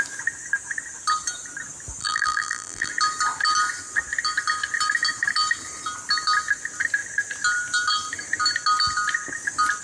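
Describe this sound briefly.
A bell worn by a grazing animal clinking irregularly as it moves, with the steady high drone of insects behind it.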